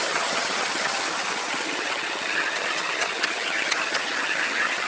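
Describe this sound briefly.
Miniature railway train running along its narrow-gauge track: a steady rattle of the carriage wheels on the rails, with scattered small clicks.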